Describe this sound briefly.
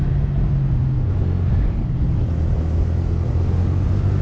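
Engine of a VT250 rental kart heard onboard at speed, its pitch climbing and falling again and again as it accelerates out of corners and backs off into them.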